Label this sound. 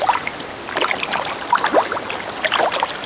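kayak paddle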